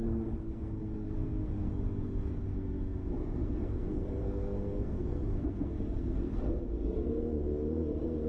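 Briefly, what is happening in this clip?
BMW S1000XR's inline-four engine on the move.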